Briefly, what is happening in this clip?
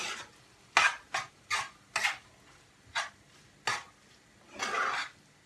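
Spoon scraping and knocking against a frying pan as ground meat and vegetables are stirred and mixed together: irregular clinks and short strokes.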